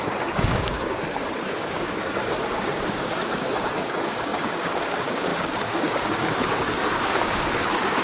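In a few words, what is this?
stream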